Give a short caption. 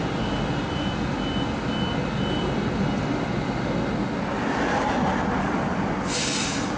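Bombardier Talent 2 (class 1442) electric multiple unit pulling out of a station.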